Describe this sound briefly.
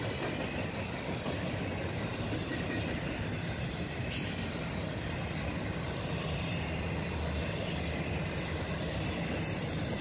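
Double-stack intermodal freight train's cars rolling past: a steady rumble and clatter of steel wheels on rail.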